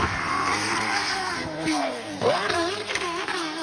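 Dirt bike engine revving hard under load on a steep hill climb, its pitch rising and falling with the throttle, with sharp climbs in pitch at the start and again about two and a half seconds in.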